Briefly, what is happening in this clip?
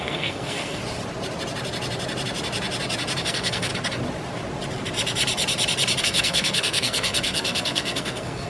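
Sakura brush pen's tip rubbing over paper in quick, short back-and-forth strokes as it fills in a solid black area.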